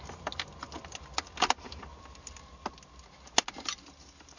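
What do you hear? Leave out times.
Hard plastic console trim of a 2003-2007 Honda Accord clicking and rattling as it is handled and pried loose around the gear shifter, with many sharp clicks throughout.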